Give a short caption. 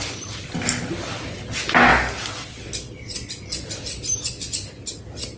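Dog-grooming scissors snipping through a spaniel's coat as it is blended, a run of short, sharp clicks.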